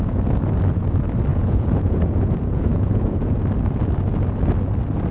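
Heavy wind buffeting on the microphone of a camera mounted at the rear of a moving kit car, over a steady low drone from the car on the road.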